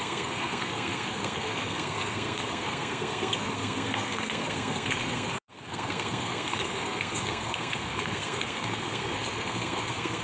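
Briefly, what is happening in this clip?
Minced pork and chilli curry paste sizzling steadily in hot oil in a wok as it is stir-fried, with scattered small ticks.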